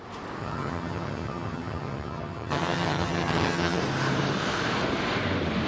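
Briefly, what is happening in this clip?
Outdoor street noise: a steady rushing of wind on the microphone mixed with traffic.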